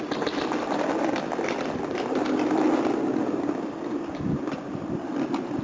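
A motor vehicle passing close by on the street: a steady engine drone with road noise swells to a peak about two and a half seconds in, then fades.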